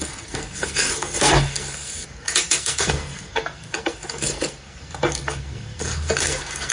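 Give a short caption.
Plastic packaging and bubble wrap crinkling and tearing by hand as a parcel is unwrapped, in irregular rustles and sharp crackles.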